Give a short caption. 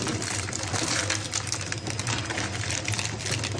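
Twin-shaft industrial shredder running, a low steady hum from its drive under a dense rapid clatter of cracking and crunching as the cutter discs chew through hard plastic and metal scrap.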